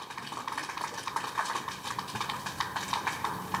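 Audience clapping: a thin, uneven patter of many hands.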